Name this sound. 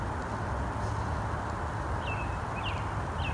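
bird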